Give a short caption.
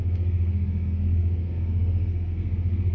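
Stadler GTW-D diesel-electric train pulling away under full power, heard from a seat right against the engine: the diesel engines run hard with a deep, steady note, mixed with a faint whine from the electric traction motors that rises as the train gathers speed.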